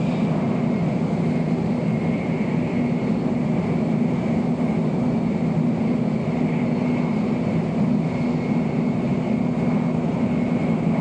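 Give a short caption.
Shinkansen bullet train running at speed, heard from inside the passenger cabin: a steady, even low rumble with a faint high whine above it.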